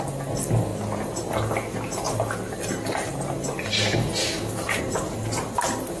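A spatula stirring chicken pieces through coconut cream in a stainless steel pot: soft squelching with light scrapes and taps against the pan.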